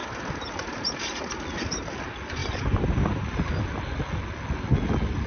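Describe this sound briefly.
Bicycle riding noise: irregular wind and road rumble on the handlebar-mounted microphone, with intermittent short high squeaks.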